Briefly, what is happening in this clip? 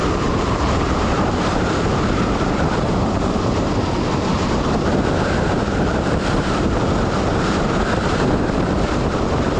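MAN LE 280 B 4x4 truck driving at a steady pace, its engine and road noise a constant low rumble, with wind buffeting the microphone.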